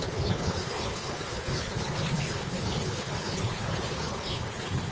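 Outdoor ambience: a low, wavering buzz with faint, scattered high chirps over a steady hiss.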